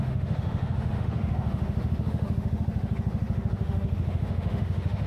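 Motorbike engine running with a loud, steady low throb.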